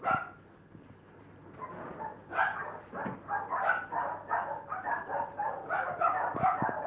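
Leashed greyhound-type dog giving a fast, almost unbroken run of high-pitched cries, starting about one and a half seconds in. A few sharp clicks sound alongside.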